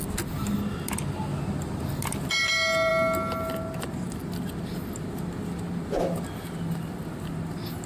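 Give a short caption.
Pliers clicking and scraping on a metal hose clip and pipework while a power steering hose is worked loose, with a couple of sharper knocks.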